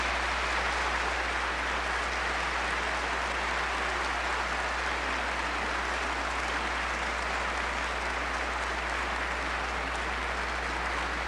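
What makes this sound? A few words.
audience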